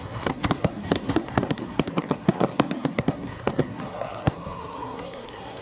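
Aerial fireworks bursting: a rapid, dense volley of sharp crackling pops for about four seconds, then thinning out to a few scattered pops.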